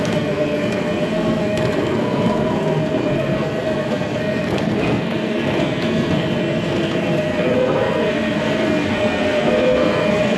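Steady rumble of a moving vehicle, with a constant mid-pitched hum running through it.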